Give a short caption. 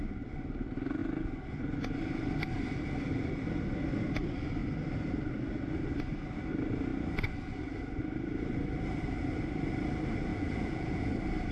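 Engine of an off-road ride vehicle running at a steady pace, under a heavy low rumble. A few sharp clicks and rattles come through here and there.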